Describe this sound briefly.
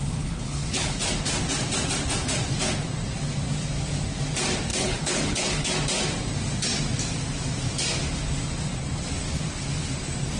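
Industrial microwave sterilization machine running, its cooling fans and magnetron power units giving a steady hum with a thin high whine. Over it come sharp knocks: two single ones.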